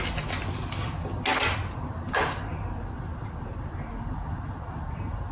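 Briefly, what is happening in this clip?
Small hard plastic toy basket pieces being handled and pressed together.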